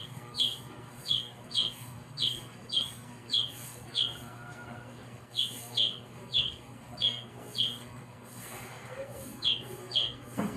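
A bird chirping over and over, loud short chirps that slide downward, often in pairs, about two a second, with two breaks in the run.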